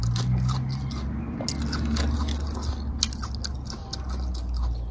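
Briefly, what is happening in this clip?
Close-up chewing of a mouthful of green mango salad, with crunching and wet mouth clicks.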